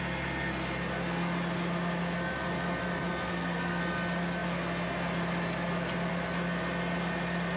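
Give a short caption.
Kubota compact tractor's diesel engine running steadily under load while mowing with a PTO-driven rotary brush cutter.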